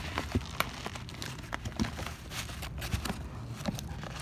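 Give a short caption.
Corrugated cardboard box being torn open by hand, with bubble wrap crinkling as it is handled.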